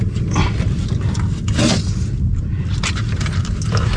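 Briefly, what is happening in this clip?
A few scattered knocks and scrapes as a giant trevally is held down and its gills are cut on a fibreglass boat deck.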